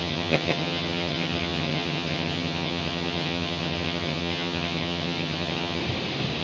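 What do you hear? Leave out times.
Shallow rocky stream running over stones: a steady rush of water.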